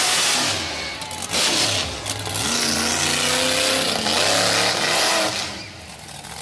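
Monster truck engine at full throttle, revving hard as the truck accelerates across the dirt, its pitch climbing in steps. It falls away near the end.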